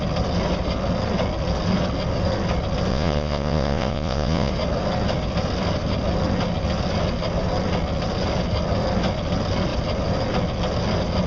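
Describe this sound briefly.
Small boat's motor running steadily under way, with wind and water noise over it.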